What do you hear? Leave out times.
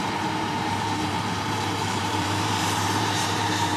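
Caterpillar M318C wheeled excavator's diesel engine running steadily as the machine digs and swings a loaded bucket.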